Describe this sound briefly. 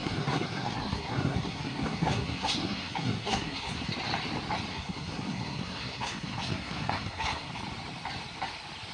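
Container flatcars of a JR Freight train (Koki 100-series wagons) rolling past, with a steady rolling hiss and irregular clicks and clacks from the wheels passing over rail joints.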